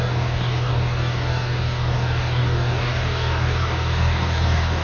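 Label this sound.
tractor engine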